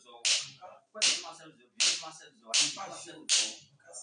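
Steady rhythmic hand clapping by a small group, six sharp claps about three quarters of a second apart, with voices chanting between them.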